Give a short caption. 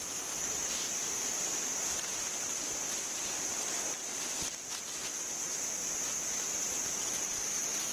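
Steady tropical rainforest ambience: a continuous high-pitched insect drone over an even hiss, with a few faint rustles.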